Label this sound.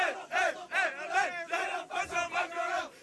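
crowd chant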